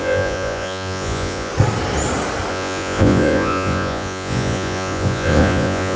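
Radio-controlled racing trucks running on a carpet track: motor whine that comes and goes as they pass and accelerate, over steady tyre and drivetrain noise. A sharp knock about three seconds in as a truck lands or strikes something, with a few lighter knocks around it.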